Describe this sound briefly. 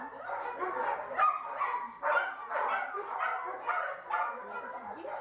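Small dog barking repeatedly in quick, short barks.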